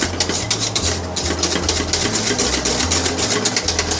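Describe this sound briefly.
Wire whisk clicking and scraping rapidly against the sides of a stainless steel saucepan as thick chocolate pastry cream is whisked over the heat, being brought to a boil.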